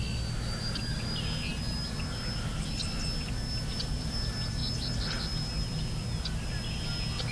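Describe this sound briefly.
Birds chirping in short, scattered calls over a steady low rumble.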